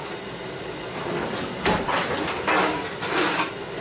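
A utensil stirring dry seasoned flour in a bowl, scraping against the bowl in several strokes in the second half.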